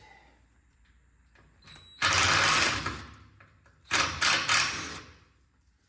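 Cordless impact driver hammering a fastener loose: one burst of under a second about two seconds in, then three short bursts about four seconds in.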